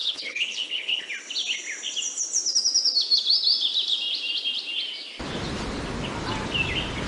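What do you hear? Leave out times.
Birds chirping and calling rapidly, with a brief high insect buzz.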